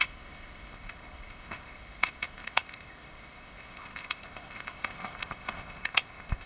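Raindrops ticking irregularly on the action camera's housing, sharp separate clicks at uneven intervals, over a faint low rumble.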